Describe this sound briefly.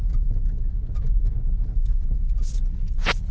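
Steady low rumble of a vehicle driving over a rough rural road, with scattered knocks and rattles as it jolts over bumps.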